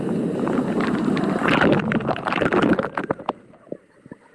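Loud splashing of water showering down from above onto the river and the inflatable tubes, a dense spatter of drops that stops about three and a half seconds in.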